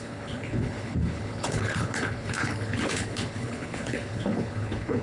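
Light, irregular clicks and taps of small objects being handled and set down.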